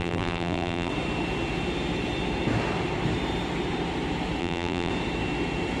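PS foam sheet extrusion line running: a steady din of machinery and blowing air with one constant high whine.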